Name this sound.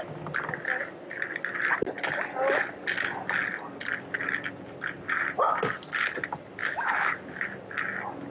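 dog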